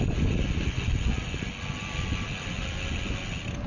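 Bicycle freewheel hub clicking steadily as the rider coasts, over a low rumble of wind on the microphone.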